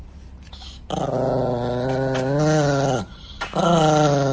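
Chihuahua growling in two long, drawn-out growls: the first starts about a second in and sinks in pitch as it fades, and the second begins near the end.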